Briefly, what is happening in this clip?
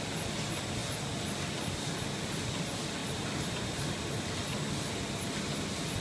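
Ding Shung FM-1050 film laminating machine running.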